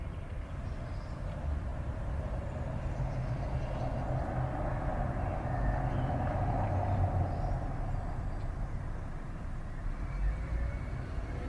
berhnard-nocht-str.16
5.30am jetlag, early spring